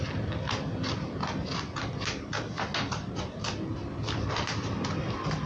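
Scissors snipping through a sheet of A4 paper in short, quick cuts, about three snips a second.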